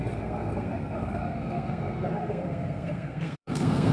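Murmur of voices on a crowded station platform over the steady low drone of an idling diesel locomotive. Near the end the sound cuts out for a moment, then the locomotive's idle comes back louder and closer.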